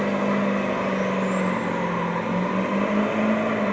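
Lifted GMC Sierra HD pickup doing a burnout, its rear tyres spinning in smoke. The engine is held at steady high revs, a constant drone over the hiss of the spinning tyres, and its pitch dips a little near the end.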